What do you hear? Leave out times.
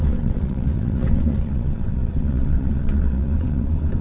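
Car driving along a road, heard from inside the cabin: a steady low rumble of engine and tyre noise, with a few light clicks and rattles.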